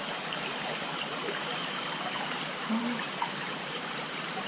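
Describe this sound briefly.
A small bush creek's water running and trickling steadily.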